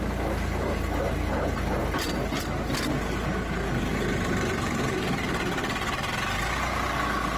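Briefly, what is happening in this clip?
Swaraj 855 FE tractor's diesel engine running steadily.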